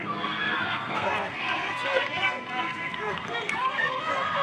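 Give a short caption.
Many voices shouting and calling at once, overlapping so that no single word stands out: sideline spectators and players during a youth soccer match.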